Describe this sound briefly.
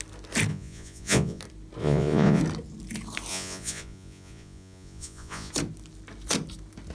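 Slime mixed with clay and glitter being kneaded and stretched by hand, giving irregular clusters of sticky crackles and pops.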